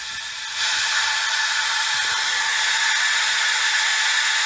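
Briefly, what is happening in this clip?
Radio static hiss from an LS-671/VRC loudspeaker fed by a PRC-77 manpack radio.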